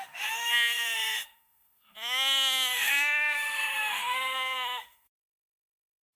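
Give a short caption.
Goat bleating over and over.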